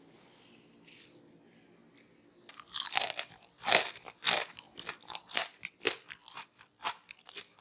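Crispy fried smashed potatoes crunching loudly as they are bitten into about two and a half seconds in, then chewed with a run of quick, regular crunches.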